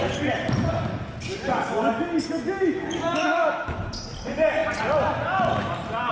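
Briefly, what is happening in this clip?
Basketball dribbled and bouncing on a hardwood gym floor during play, as scattered sharp knocks, under indistinct voices of players and spectators in a large gym.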